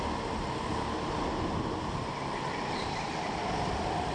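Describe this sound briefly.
Onboard sound of a racing go-kart lapping a track.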